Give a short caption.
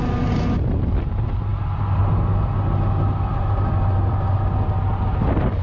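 Single-engine light aircraft's piston engine running steadily at low power, heard inside the cabin as the plane taxis on the runway, with a constant low drone.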